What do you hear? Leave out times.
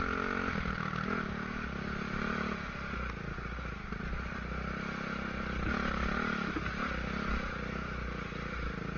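Yamaha YZ450F four-stroke single-cylinder dirt bike engine riding a trail, the revs rising and falling with repeated throttle surges.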